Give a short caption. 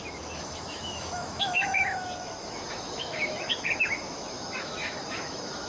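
Short bursts of rapid bird call notes, about five of them spread through, over a steady high-pitched drone of insects.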